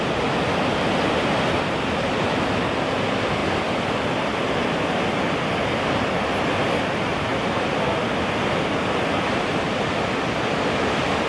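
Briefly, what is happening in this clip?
The steady rush of Gullfoss, a broad two-stage waterfall, pouring heavily over its rock steps.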